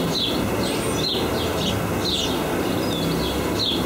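Garden birds chirping faintly: short high chirps about twice a second, with a thin high whistle twice, over quiet outdoor background.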